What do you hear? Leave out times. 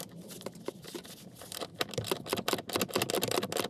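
Socket ratchet clicking in long rapid runs as the seatbelt's lower anchor bolt is tightened, with a few brief pauses.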